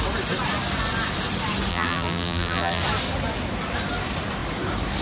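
Busy street-market ambience: indistinct chatter of passers-by over a steady rumbling noise bed, with an even, rhythmic scuffing throughout.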